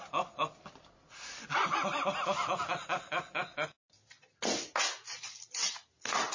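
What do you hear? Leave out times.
A man laughing in rapid repeated bursts.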